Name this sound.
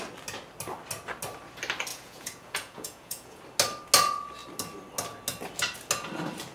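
hammer on anvil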